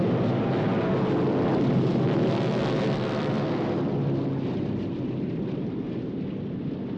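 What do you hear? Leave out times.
Jet engines of an airliner, a Malaysia Airlines Boeing 737, running as it moves along the runway: a steady rushing engine noise.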